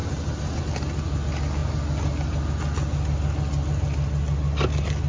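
2013 Chevrolet Silverado 2500HD's gas V8 engine idling with a steady low rumble, running nice and smoothly at over 140,000 miles. A light click sounds near the end.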